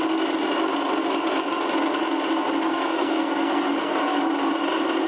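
Titan truck wheel polishing machine running, its electric motors giving a loud, steady, even hum.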